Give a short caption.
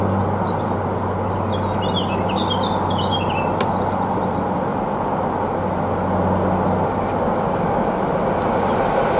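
Freightliner Class 66 diesel locomotive (two-stroke V12) heard at a distance as it approaches with a container train.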